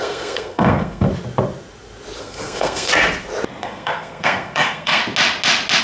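A hammer driving a nail into the wall: a quick, even run of about ten sharp strikes, about four a second, starting a little past halfway. Before it, a few knocks and a loud thump, the loudest sound here, as a framed painting is handled.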